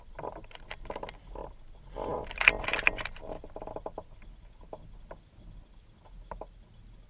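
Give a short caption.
Spinning reel and rod gear clicking and rattling while a fish is played on a bent rod.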